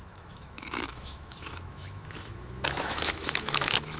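Crunching bites and chewing of crunchy Dorito-like tortilla chips close to the microphone, with a dense run of crunches in the last second.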